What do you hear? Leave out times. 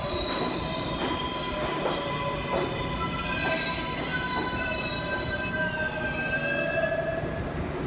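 New York City subway train slowing into a station, its wheels and brakes squealing in several high steady tones.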